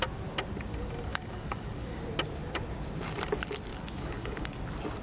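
Outdoor ambience: a steady low rumble under a continuous high-pitched whine, with scattered sharp clicks throughout.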